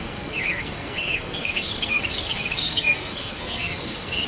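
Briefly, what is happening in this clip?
Outdoor summer ambience: many short high bird chirps repeating throughout, over a steady thin high insect whine and an even background hiss.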